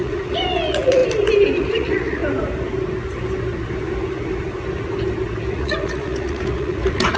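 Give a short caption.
Steady room hum in a large gymnasium.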